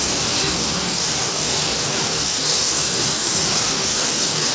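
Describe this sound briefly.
Steady, loud roar of a hall of giant stationary gas engines running, an even dense noise with a faint steady hum under it.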